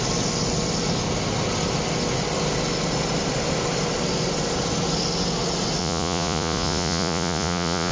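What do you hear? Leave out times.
Belt-driven wood lathe running while a hand chisel cuts a spinning wooden blank into a handle, giving a steady, high-pitched cutting noise over the hum of the drive, with a few light knocks.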